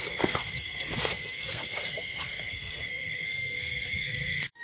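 Steady high chirring of night insects, with a few soft clicks and rustles in the first second and a half. It breaks off abruptly near the end.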